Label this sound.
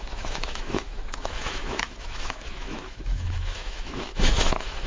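ice crunching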